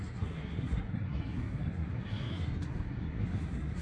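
Steady low rumble of handling noise on a hand-held phone microphone as it is moved, with a few faint scuffs.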